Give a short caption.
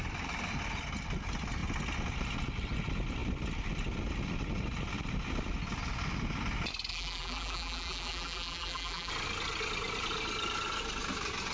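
Eicher 557 4WD tractor's diesel engine running steadily.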